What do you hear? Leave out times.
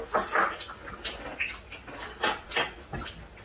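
Scattered light clicks and taps of chopsticks and spoons on dishes during a meal at the table.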